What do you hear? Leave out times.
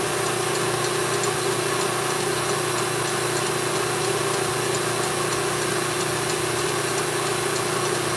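KitchenAid stand mixer running at a steady speed, its motor humming as it whips egg whites for Italian meringue.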